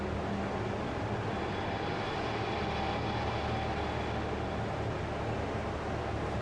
city water pumping station, Torun Poland
pump sounds of the city water supply
4 April 2011, 13:00